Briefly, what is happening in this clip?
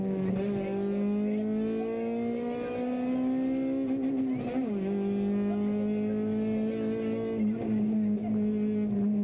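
Honda Civic Type R rally car's four-cylinder engine heard from inside the cabin, running hard at high revs: its pitch climbs slowly as the car accelerates.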